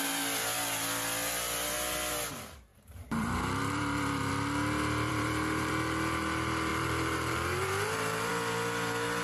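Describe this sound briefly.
Pulling pickup truck engines running hard at high revs, dragging a weight-transfer sled down a dirt track.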